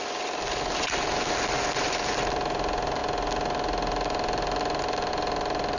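Steady mechanical whirring with a constant hum, fading in, with a single sharp click about a second in.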